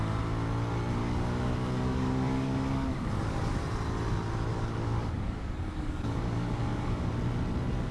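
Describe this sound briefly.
Motorcycle engine and exhaust running under way in traffic. Its pitch climbs as it accelerates and drops back at gear changes several times.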